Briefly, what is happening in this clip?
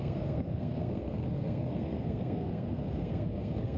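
Loud, steady wind buffeting the microphone of a camera moving fast downhill, with skateboard wheels rolling on asphalt underneath.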